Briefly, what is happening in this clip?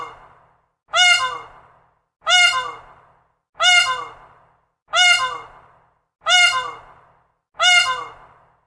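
Peacock calling.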